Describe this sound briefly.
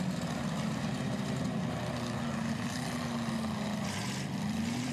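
Several demolition derby cars' engines running and revving together, their pitch repeatedly rising and falling.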